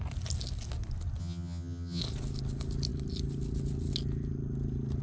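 Close scraping and crackling handling noises with sharp clicks, joined about one and a half seconds in by a steady engine hum that keeps going.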